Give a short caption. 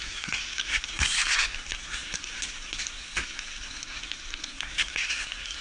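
Wheels rolling fast over a loose gravel track: a steady crunching hiss with many sharp clicks and a few louder knocks.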